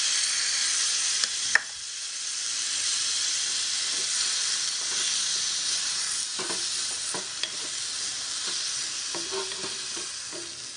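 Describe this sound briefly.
Stir-fry sizzling in a miniature aluminium wok over a gas flame, a steady high hiss, with a small wooden spatula clicking and scraping against the pan as the food is stirred.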